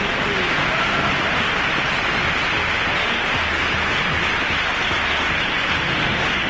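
Crowd applauding steadily at the end of a sung performance.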